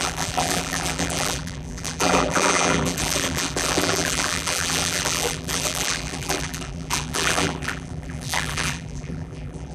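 Aluminium foil crinkling and rustling as it is handled and peeled back from a cake layer, loudest about two seconds in, followed by a few light clicks and knocks.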